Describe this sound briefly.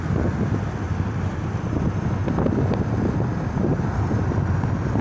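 Car driving along a road: a steady low rumble of road and wind noise, with frequent brief knocks and buffets.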